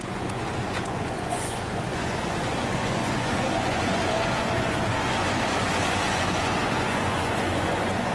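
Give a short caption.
Wind rushing over the microphone and tyre noise from a bicycle ridden along a concrete sidewalk.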